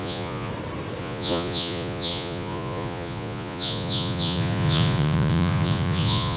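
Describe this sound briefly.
Outdoor ambience of wild birds chirping.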